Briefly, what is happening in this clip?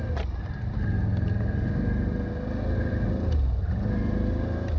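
ATV engines running, a steady close engine with a light whine over it.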